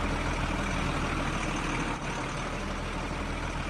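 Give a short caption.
Heavy truck engine idling steadily.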